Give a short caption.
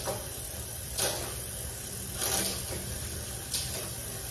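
Mountain bike drivetrain being cycled through its gears: the cranks turned by hand keep the chain and freewheel running.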